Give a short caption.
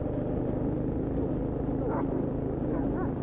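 A quiet stretch with a few faint ticks.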